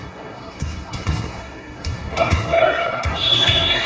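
Repeated low thuds on a hardwood gym floor, with players' voices calling out. About three seconds in, a referee's whistle is blown once and held briefly.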